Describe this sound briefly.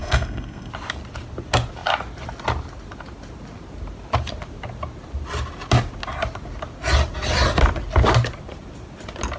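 Paper being cut on a sliding paper trimmer: the cutter scraping along its rail in short, irregular strokes, mixed with paper being handled and light clicks on the board.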